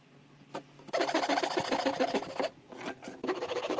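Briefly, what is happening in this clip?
Hand saw cutting through a small pine strip in three spells of quick back-and-forth strokes.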